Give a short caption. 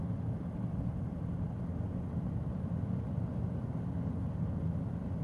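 Steady low road and engine rumble inside a car cabin at highway speed, with no change throughout.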